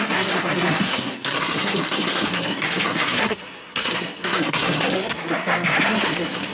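Rapid automatic gunfire, loud and continuous, breaking off briefly a little before three and a half seconds in and then resuming.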